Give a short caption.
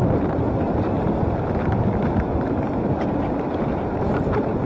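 Loud steady rushing noise from the open, flowing Zanskar river beside the ice shelf, mixed with wind buffeting the microphone, with a few sharp crunches from footsteps on the ice.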